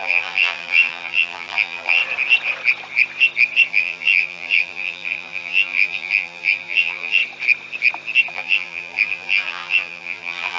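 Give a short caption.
Chorus of frogs calling.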